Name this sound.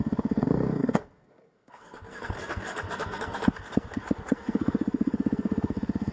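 motorcycle engine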